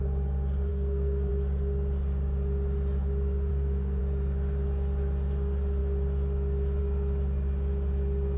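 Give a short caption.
Vehicle engine running at a constant speed: a deep, unchanging drone with a steady higher whine over it.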